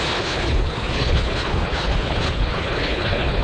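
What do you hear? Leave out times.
Airbus A400M's four turboprop engines running as the aircraft flies low past.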